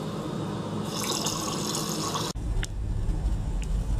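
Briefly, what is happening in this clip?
Small circulation pump running with a steady hum while water pours from its tubing into a plastic tank.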